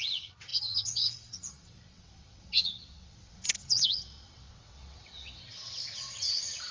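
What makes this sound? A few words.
bird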